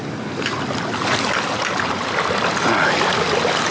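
Bicycle tyres rolling through shallow floodwater over pavement: a steady swishing and splashing of water, with a few sharp ticks in the first two seconds.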